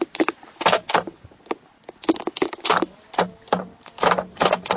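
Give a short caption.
Rapid sharp clicks and knocks in two busy spells, with scattered single ones between.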